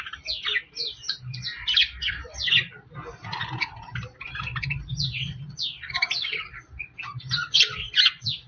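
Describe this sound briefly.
A flock of budgerigars chattering: many overlapping quick chirps, warbles and squawks.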